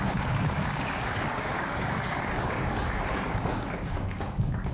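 Audience applauding, thinning out over the last second or so.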